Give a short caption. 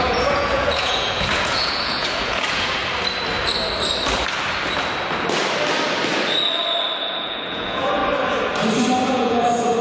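Indoor hockey play in a sports hall: sharp knocks of sticks and ball on the wooden floor, many of them scattered through, with short high squeaks, amid players' shouts and spectators' voices, all echoing in the hall.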